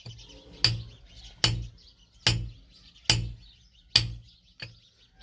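Hammer blows breaking out the base of an old hand pump so it can be removed: seven sharp strikes at a steady pace, about one every 0.8 seconds, the second-to-last one weaker.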